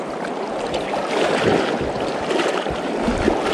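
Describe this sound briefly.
Steady rushing of a mountain trout river flowing over stones, with a few brief louder bursts of noise scattered through it.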